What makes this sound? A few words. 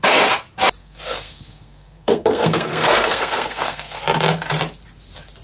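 cat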